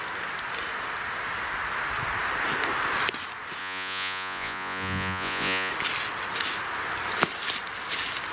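Rustling and crackling in dry grass and fallen pine needles on the forest floor, with a few sharp clicks and a soft thump about five seconds in.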